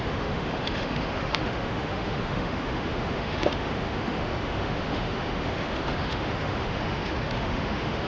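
A raccoon wading and pawing about in shallow pond water, with small splashes and drips every second or two over a steady hiss.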